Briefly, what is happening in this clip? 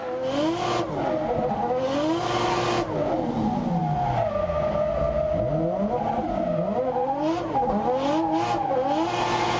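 Nissan Silvia S15's swapped-in 1JZ-GTE turbocharged straight-six revving up and down hard in repeated sweeps while drifting, with tyres squealing. Short hissing bursts come between some of the revs.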